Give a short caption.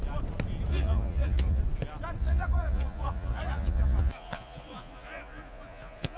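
Wind buffeting the microphone, with footballs being kicked and players calling out.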